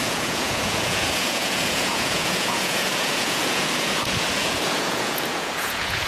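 Surf washing onto a shingle beach: a steady, even rushing hiss, with wind buffeting the microphone.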